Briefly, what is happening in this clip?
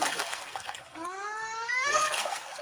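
Splashing in shallow muddy water as large catfish are grabbed by hand.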